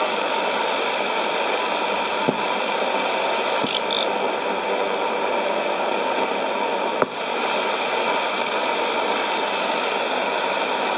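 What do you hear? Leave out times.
Sony ICF-2001D shortwave receiver on 11660 kHz giving steady static hiss with no programme audio.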